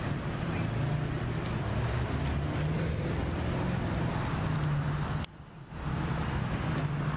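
Street traffic: vehicle engines running with a steady low hum and road noise, with a brief drop in the sound about five and a half seconds in.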